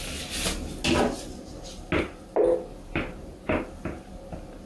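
Green silicone spatula scraping the last of the cold process soap batter out of a mixing bowl into the loaf mold: a soft hiss of batter at first, then about six short scraping knocks roughly half a second apart.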